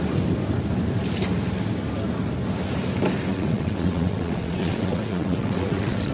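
Outrigger fishing boat's engine running with a steady low hum, mixed with wind on the microphone and a few faint knocks.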